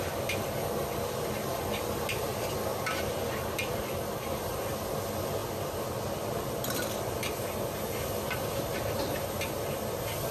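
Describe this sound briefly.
Metal spatula scraping and clanking against a wok as noodles are stir-fried, over a steady sizzle.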